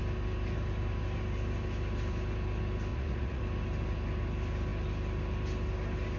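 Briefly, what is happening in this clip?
Volvo hybrid bus heard from inside the saloon: a steady low rumble with a constant hum, holding level and not revving.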